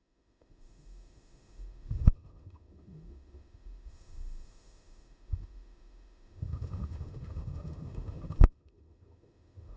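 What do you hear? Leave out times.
Underwater recording of a diver's breathing and exhaled bubbles, heard as stretches of low rumbling bubbling with intermittent hiss, muffled through the camera housing. Sharp clicks and short dead silences cut into it several times where the footage is spliced.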